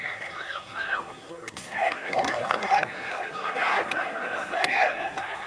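Rugby players shouting and calling to each other during open play, in many short rising-and-falling cries, with a couple of sharp knocks mid-way.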